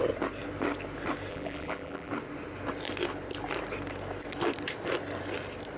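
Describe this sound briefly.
People crunching into and chewing raw fruit slices: irregular crisp bites and chewing, with a few louder crunches.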